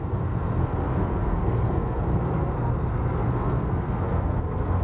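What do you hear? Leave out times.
Steady road and engine noise of a car cruising at highway speed, heard from inside the cabin.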